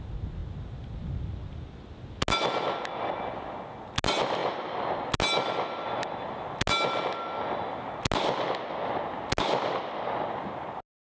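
Kahr CM9 9mm pocket pistol firing six shots, about one and a half seconds apart, each followed by a ringing decay. The sound cuts off suddenly near the end.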